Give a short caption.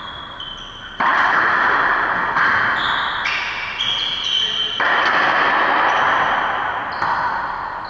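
Racquetball rally: racquet strikes and the ball smacking the court walls, each hit ringing out in the enclosed court, with short high squeaks from sneakers on the hardwood floor.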